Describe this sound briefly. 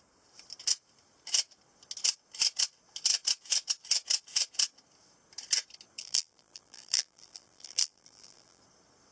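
A quick series of about twenty sharp, high clicks and snaps from a black knuckle-guard automatic (spring) knife being worked in the hand.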